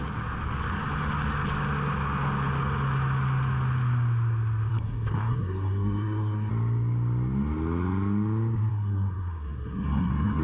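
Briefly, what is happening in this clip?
Exhaust of a Chevy Sonic RS 1.4-litre turbo four-cylinder with the muffler deleted and the stock resonator kept, heard at the tailpipe while driving.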